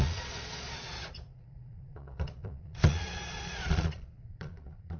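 Cordless drill driving the steel mounting screws of a 30 amp dryer receptacle into a plastic electrical box, in two runs of about a second each. The motor's whine drops in pitch as the second screw seats. Short knocks come between the runs as the bit is set on the next screw.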